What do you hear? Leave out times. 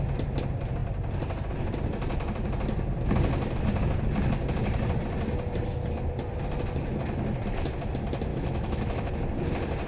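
Inside a Citybus double-decker bus on the move, heard from the upper deck.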